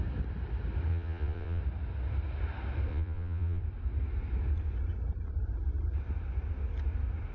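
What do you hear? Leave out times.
Twin rear-mounted turbofans of a Bombardier Global business jet at takeoff power during the takeoff roll.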